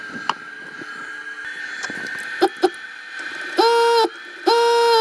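Desoldering tool's vacuum pump running in two short bursts of about half a second each while U1, the CIA chip, is desoldered from the Commodore 64C board. A steady high whine runs underneath.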